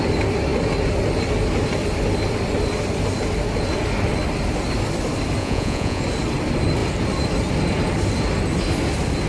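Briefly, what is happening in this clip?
Automatic wet-wipe folding and three-side sealing packing machine running: a steady mechanical clatter and hum with a faint high whine.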